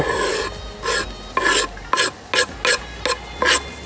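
Knife blade scraping minced garlic across a wooden cutting board into a pot: one longer scrape, then about seven short quick strokes.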